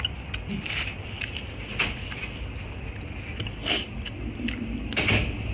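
Eating sounds: a scattering of short clicks and taps over a low steady background, the loudest about five seconds in.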